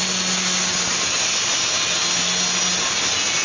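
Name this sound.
circular saw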